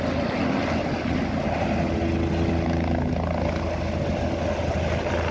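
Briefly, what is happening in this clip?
Helicopter running on a helipad, its rotor and turbine engine a loud steady drone, as it lifts off.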